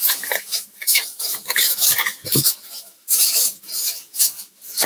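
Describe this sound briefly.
Cardstock being handled and pressed together by hand: scattered soft rustles and small crinkles.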